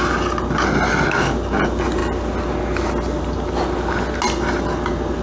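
Metal serving utensil scraping and digging through cheese-topped shepherd's pie in a stainless steel pan, with one sharp clink of metal on the pan about four seconds in.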